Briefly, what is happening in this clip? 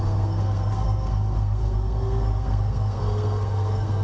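A locomotive running, heard from inside its cab: a steady low hum under several whining tones that rise slowly in pitch, with a few faint clicks.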